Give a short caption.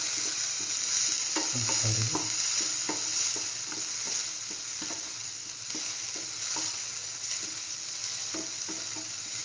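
Shallots sizzling steadily as they sauté in hot oil in a pan. The stirring utensil scrapes and knocks against the pan in short clicks.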